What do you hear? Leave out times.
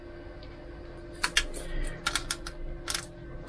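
Hand wire stripper/crimper pliers clicking and snapping irregularly as they work the ends of an electrical cable.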